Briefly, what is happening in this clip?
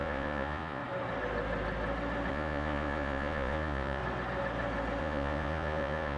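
Scania R580 timber truck's V8 running steadily, driving the hydraulics of its Epsilon Palfinger M12Z loading crane, with a steady high whine over the engine note.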